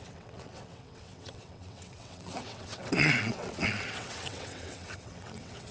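A long-handled steel hosta trowel digging into soil and cutting through old hosta roots: faint scraping and crunching with scattered clicks. About two and a half seconds in comes a louder stretch with a short grunt of effort.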